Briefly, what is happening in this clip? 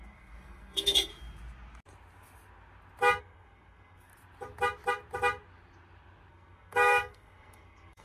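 Car horns of several different Toyota vehicles sounding in turn, each horn pad pressed for short toots: single beeps and quick double and triple beeps. Each vehicle's horn has its own pitch.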